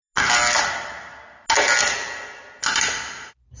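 Three sudden clicking hits, evenly spaced about a second and a quarter apart, each a quick cluster of sharp clicks that rings out and fades over about a second.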